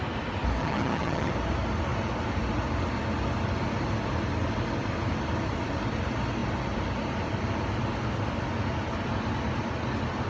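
A steady low rumbling hum under an even hiss, with no distinct events: constant machine-like background noise.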